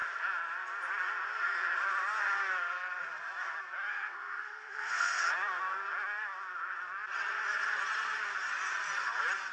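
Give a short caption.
Several two-stroke motocross bike engines racing, buzzing and revving with a constantly wavering pitch.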